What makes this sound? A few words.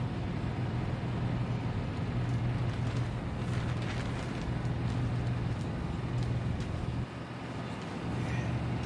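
hum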